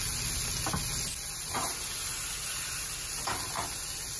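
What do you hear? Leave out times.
Small pieces of steak sizzling steadily in a frying pan over a gas camp stove burner, with about four sharp clicks of chopsticks against the pan.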